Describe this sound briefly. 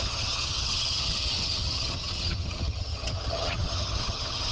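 Steady wind rush on the microphone of a bicycle camera riding on a wet road, with tyre hiss and motor traffic passing close alongside.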